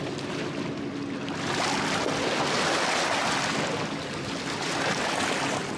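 Small waves washing onto the shore: a rushing hiss that swells about one and a half seconds in, peaks near the middle and eases off toward the end.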